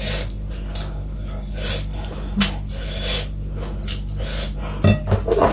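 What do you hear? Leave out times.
Eating close to the microphone: chewing.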